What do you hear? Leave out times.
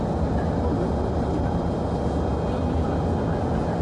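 Inside the passenger car of an SMRT C151 train running on elevated track: a continuous rumble of wheels on rail.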